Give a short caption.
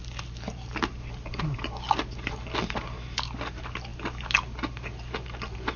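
Close-up biting and chewing of crispy Nashville hot fried chicken: irregular sharp crunches of the fried breading, with chewing between bites.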